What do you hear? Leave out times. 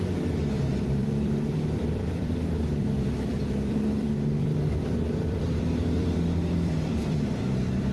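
Cummins ISBe 6.7 straight-six diesel of a city bus with an open exhaust, heard from inside the cabin.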